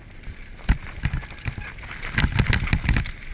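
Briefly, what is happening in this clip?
Downhill mountain bike clattering over a loose, rocky dirt trail at speed.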